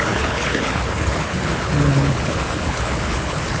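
Steady rushing hiss of running water from a garden stream.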